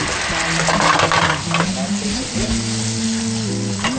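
Bananas Foster sauce (sliced bananas in brown-sugar caramel with cream) sizzling and bubbling in a frying pan as it is stirred and tossed. There is a louder spell of stirring about a second in.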